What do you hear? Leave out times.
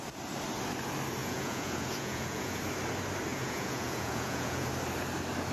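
Steady rushing of a shallow, rocky river's rapids. Under it.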